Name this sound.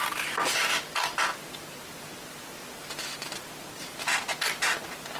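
scissors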